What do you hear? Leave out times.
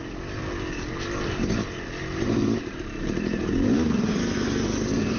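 Yamaha 250 two-stroke dirt bike engine revving up and down constantly as it is ridden over a slippery, rutted trail, heard from on the bike. Its pitch rises and falls with every blip of the throttle.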